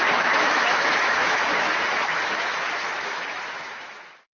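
Concert audience applauding, the clapping fading away steadily and gone a little over four seconds in.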